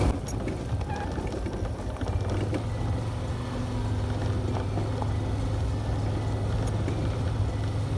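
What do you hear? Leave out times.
Motorcycle ride heard through a helmet-mounted phone: wind rushing over the microphone with the engine under it.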